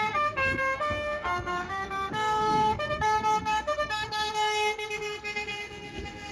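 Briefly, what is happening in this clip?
Bus telolet horns, sets of electric-valve air trumpets, playing a quick tune of stepped notes.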